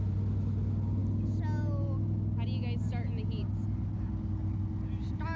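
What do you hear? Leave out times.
A steady, loud low engine drone runs without a break, with scattered voices over it.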